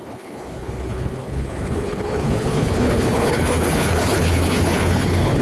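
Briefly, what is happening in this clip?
A train running past.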